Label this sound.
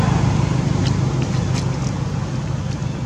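vehicle engine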